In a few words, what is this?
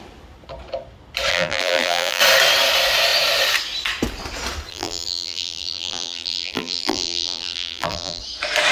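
electric drill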